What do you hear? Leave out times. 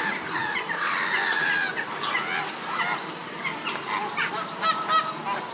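Flock of Caribbean flamingos honking.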